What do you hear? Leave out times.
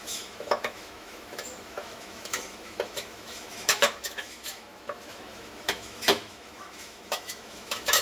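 Stainless steel mixer-grinder jar being scraped out with a metal spoon to empty thick ground chickpea paste into a steel bowl: irregular metal clinks and scrapes, with sharper knocks scattered through.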